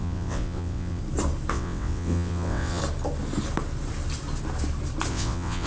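People eating at close range: chewing and wet mouth smacks, with a sharp click about three and a half seconds in, over a steady low hum.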